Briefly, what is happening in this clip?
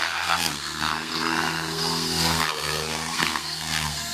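Align T-Rex 600E electric RC helicopter spooling up.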